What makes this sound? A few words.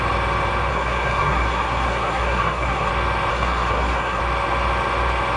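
metal lathe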